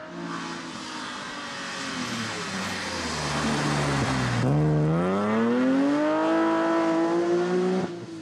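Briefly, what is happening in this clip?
3-litre BMW E30 hillclimb race car at full throttle, its engine note rising through the revs with several quick upshifts, each a brief break before the note climbs again.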